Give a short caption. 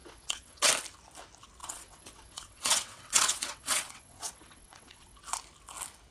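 Close-miked eating.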